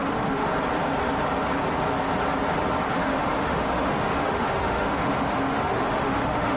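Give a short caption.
Steady, loud drone of a ship's deck machinery, an even mechanical noise with several held hums in it.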